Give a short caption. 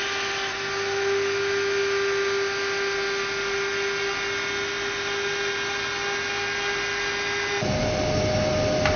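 Raitool 800 W electric trim router running at a steady high whine while its bit cuts a shallow recess along a board edge.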